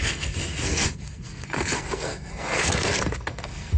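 Paper rustling and a hand rubbing and pressing a sticker flat against a sheet-metal cabinet panel, with a soft knock near the end.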